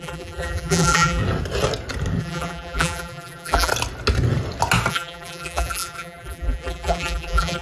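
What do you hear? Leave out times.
Metal ladle stirring milk in a stainless steel pot, clinking and scraping against the pot's sides and bottom.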